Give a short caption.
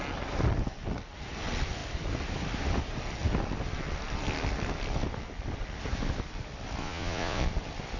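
Storm wind buffeting the microphone in gusts, with a pack of motocross motorcycles racing on the beach in the distance underneath.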